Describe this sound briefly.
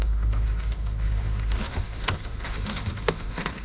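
Irregular knocks, taps and splashing as a bamboo fish trap is handled and emptied in a small boat, over a steady low rumble.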